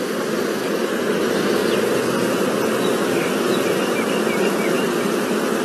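Honey bees from an opened hive buzzing in a steady hum, thousands of bees around the brood frames.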